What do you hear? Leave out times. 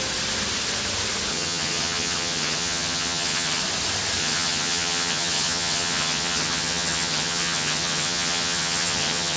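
Steady, even hiss of water: fine mist spraying from garden misting nozzles and water falling over a small rock waterfall, with a faint low hum underneath.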